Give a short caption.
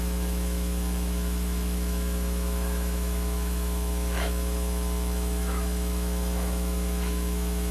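Steady low electrical mains hum in the recording.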